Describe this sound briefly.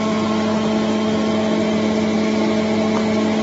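Steady machine-like hum: one low tone with several higher tones stacked above it, unchanging.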